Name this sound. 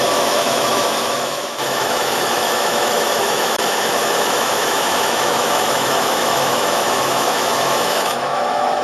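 band saw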